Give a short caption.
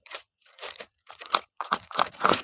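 Scales being scraped off a whole catla fish with a small hand-held metal tool.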